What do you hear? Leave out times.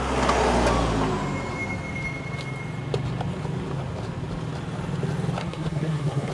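A motor vehicle engine running.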